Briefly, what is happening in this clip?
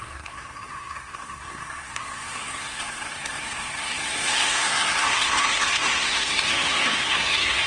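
HO-scale model freight train running on layout track, hauled by a model SBB Cargo Re 482 electric locomotive. It begins with the locomotive's motor whine and a low hum.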